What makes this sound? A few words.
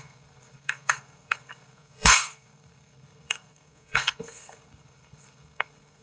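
tool knocking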